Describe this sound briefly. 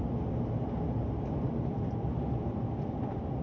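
Scania P 360 truck at cruising speed, heard from inside the cab: a steady low engine drone mixed with road and wind noise.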